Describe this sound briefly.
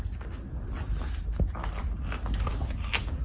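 Toddlers biting and chewing crunchy baby crackers: faint, scattered crunches and small mouth clicks.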